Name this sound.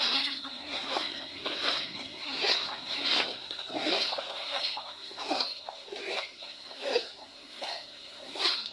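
wading footsteps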